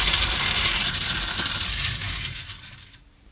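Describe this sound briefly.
Tin toy vehicles at work on a hard floor.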